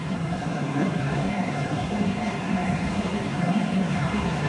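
Speedboat's engines running steadily at speed, a constant low hum with a fixed higher tone, over the rush of water.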